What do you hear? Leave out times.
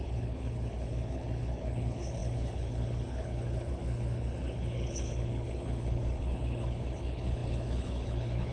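Small tiller-steered outboard motor running steadily with an even, low throb, pushing a small boat along.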